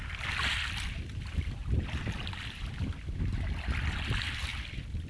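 Wind buffeting the microphone with a steady low rumble, while small waves wash on a pebble shore, swelling twice.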